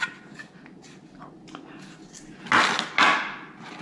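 Unboxing handling noise from a cardboard box and its foam insert: light taps and rustles, with two louder scrapes about half a second apart a little past halfway.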